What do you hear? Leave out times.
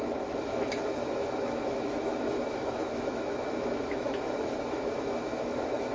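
Deba knife blade stroked back and forth on a wet whetstone, giving a steady wet grinding hiss with a few faint clicks, over a constant faint high machine whine.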